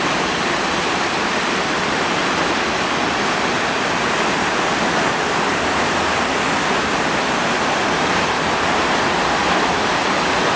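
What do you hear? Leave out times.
A river in spate after heavy rain, brown floodwater rushing through the arches of a stone bridge and churning white around its piers: a loud, steady roar of water.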